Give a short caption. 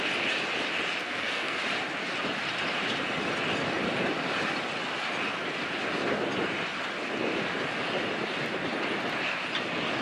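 Large articulated four-wheel-drive tractor's diesel engine running steadily under load, a continuous drone with a faint high whine.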